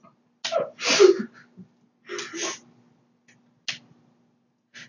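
A person's sharp breathy outbursts through mouth and nose: a loud one about a second in and a weaker one past two seconds, then a couple of short clicks.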